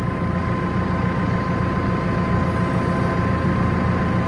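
Telehandler's diesel engine running steadily, heard from inside the cab, with a thin steady whine above it.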